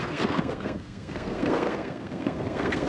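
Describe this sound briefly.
Snowboard riding down through soft powder.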